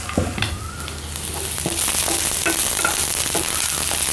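Cubed brinjals and onions sizzling in hot oil in a frying pan, stirred with a wooden spatula that scrapes and knocks against the pan. The sizzling gets louder about two seconds in as the stirring gets going.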